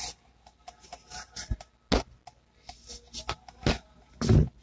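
A 78-card tarot deck shuffled by hand, overhand rather than riffled: soft scattered card rustles and taps, with sharper clicks about two and four seconds in and a few low thumps near the end.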